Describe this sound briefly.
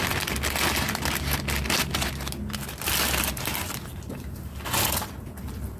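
Plastic instant-noodle packet crinkling in the hand as it is opened and tipped out over the pot, in irregular rustles with a steady low hum underneath.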